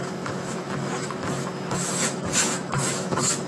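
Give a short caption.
Hands rubbing and pressing a plastic window-cling decal flat onto a stretched canvas, a run of short brushing, scraping strokes as the bubbles and creases are pressed out.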